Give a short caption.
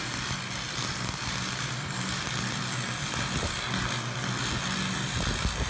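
Electric arc welding on the steel tank.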